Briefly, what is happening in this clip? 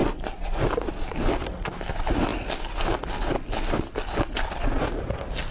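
Shaved ice being chewed close to a clip-on microphone: rapid, continuous crunching in the mouth.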